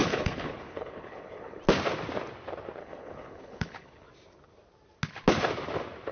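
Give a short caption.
XL compound fireworks cake (Blackboxx Pyro Spektakel Level 1) firing shot after shot.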